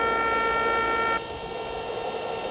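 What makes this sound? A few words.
model snow blower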